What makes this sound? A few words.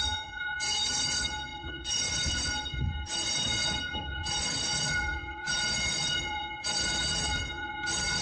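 fire alarm bell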